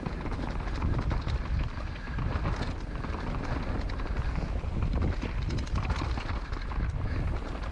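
Downhill mountain bike descending a dirt trail strewn with dry leaves, heard from a helmet camera: a steady low rumble of wind and tyres with frequent rattling clicks from the bike.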